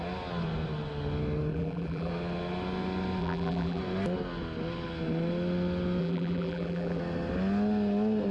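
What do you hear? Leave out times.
Snowmobile engine running continuously under load while riding, its pitch rising and falling again and again as the throttle is worked.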